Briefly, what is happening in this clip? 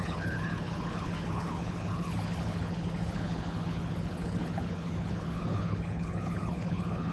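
Lake water lapping gently at a gravel shore, a steady soft wash.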